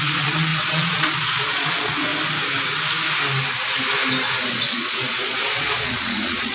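Steady hiss of background noise, with faint low tones coming and going in the first half.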